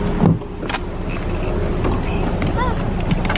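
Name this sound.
car door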